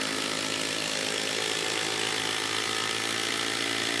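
Ridgid Octane quarter-inch hex impact driver hammering steadily at its highest mode while driving an 8-inch lag screw into a log.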